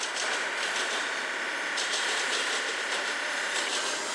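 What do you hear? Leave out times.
Intermodal freight train passing.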